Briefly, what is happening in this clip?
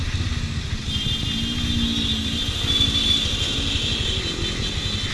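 Bajaj Pulsar 200 DTSI's single-cylinder engine running under the rider while riding in slow city traffic.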